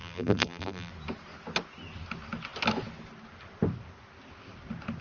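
Canoe being paddled: four hollow knocks about a second apart, as the paddle strikes the canoe hull on its strokes, with a couple of faint bird chirps.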